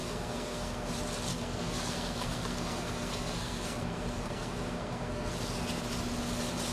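A steady low mechanical hum over outdoor background noise, with the hum fading out near the end.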